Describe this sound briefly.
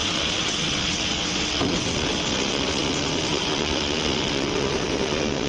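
Horizontal metal-cutting band saw running steadily, its motor humming and the blade cutting a steel bar with a high hiss.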